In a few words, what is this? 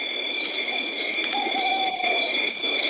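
crickets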